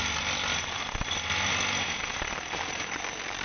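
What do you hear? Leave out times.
Handheld electric demolition hammer (jackhammer) hammering steadily as it chisels into the hard floor of a trench.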